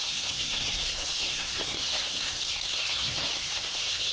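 Many netted fish thrashing in shallow water, making a continuous splashing with many small quick splashes.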